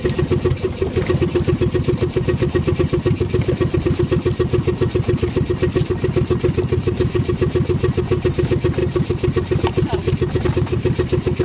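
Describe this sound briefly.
Small engine of a motorized outrigger fishing boat running steadily, with a fast, even beat that does not change.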